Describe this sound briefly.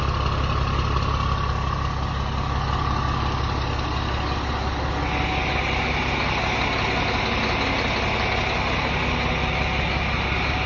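Scania 114 diesel truck with a straight-pipe exhaust.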